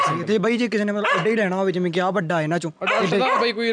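Samoyed and husky dogs in a kennel barking and yipping, under a man's voice talking.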